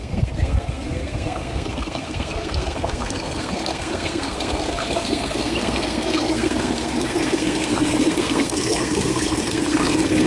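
Water trickling from the metal spouts of a stone wall fountain and splashing into its basin, a steady pouring sound that grows louder toward the end.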